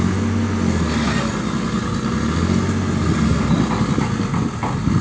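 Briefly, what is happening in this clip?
Diesel engine of a small crawler excavator running hard under load while trying to climb a steep dirt slope. Its note sags and picks up again several times as it strains, with a few sharp knocks in between.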